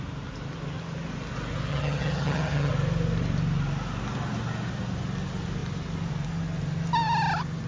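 A steady low engine hum from a motor vehicle, swelling for a couple of seconds about two seconds in as if one passes. Near the end comes a short, high, slightly falling squeak, from the baby macaque.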